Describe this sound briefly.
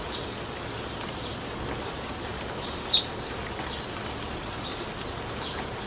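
Steady outdoor nature ambience.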